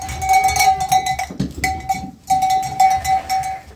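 Livestock bell jangling with quick repeated clanks over a steady ringing tone. The ringing breaks off twice and stops shortly before the end.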